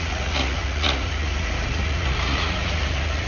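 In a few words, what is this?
truck engine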